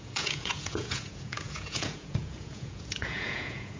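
Tarot cards being drawn from the deck, flipped and laid down on a wooden table: a few light taps and flicks, with a soft sliding rustle near the end.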